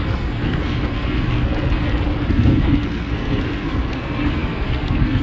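Steady low rumble from riding a bicycle along a park path, the rolling noise of the ride mixed with wind on the microphone.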